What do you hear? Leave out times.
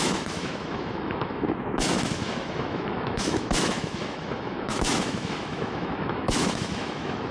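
Fireworks display.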